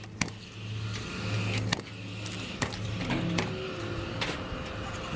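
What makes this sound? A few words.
nail gun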